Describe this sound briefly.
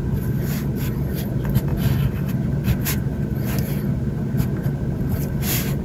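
Pilot Elite fountain pen nib scratching faintly on paper in short, irregular strokes as lines are drawn, over a low steady hum.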